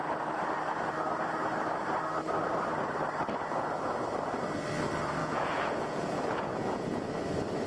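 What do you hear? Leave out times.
Outboard motor running steadily as a Lund fishing boat travels under way, with the rush of wind and water.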